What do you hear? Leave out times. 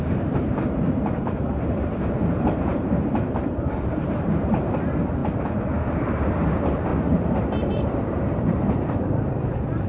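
Passenger coaches of a diesel-hauled train rolling past at close range: a steady rumble of wheels on rails.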